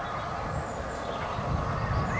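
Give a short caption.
Songbirds singing.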